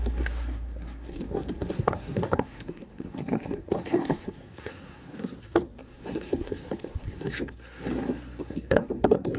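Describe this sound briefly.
Clay blocks knocking and clinking against one another as they are handled and shifted in a heap: a long run of irregular sharp knocks and scrapes.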